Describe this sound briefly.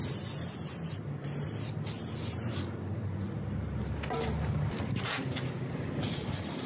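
Sandpaper rubbed by hand over the plastic motor housing of a Makita HM 0810 hammer drill in quick back-and-forth scrubbing strokes, pausing now and then.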